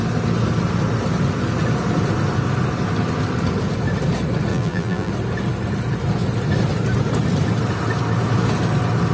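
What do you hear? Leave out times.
Truck engine running steadily with road noise, heard from inside the cab while driving.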